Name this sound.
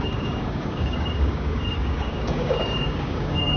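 reversing alarm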